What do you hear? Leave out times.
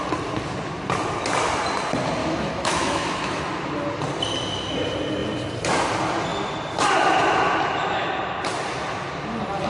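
Badminton rackets striking a shuttlecock in a doubles rally.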